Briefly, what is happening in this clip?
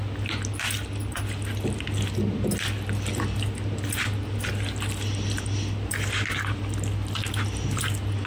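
A metal spoon stirring and turning raw chicken pieces in a thick yogurt marinade in a plastic bowl.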